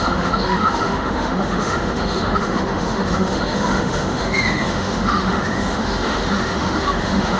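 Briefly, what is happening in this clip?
Tracked earthmoving machine at work: its diesel engine runs steadily under the clatter of steel tracks and rock.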